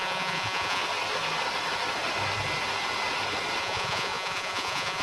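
A milling machine cutting an aluminium part with an end mill: a steady hiss from the nozzle aimed at the cutter, with a faint steady whine over it.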